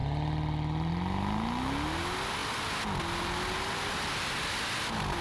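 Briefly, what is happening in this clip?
Maserati Ghibli Trofeo's Ferrari-derived 3.8-litre twin-turbo V8 exhaust under hard acceleration.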